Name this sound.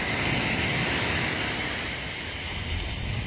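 wave wash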